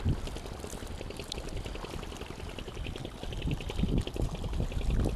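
Choppy sea water lapping and splashing against a concrete seawall, an irregular run of small slaps that grows louder near the end.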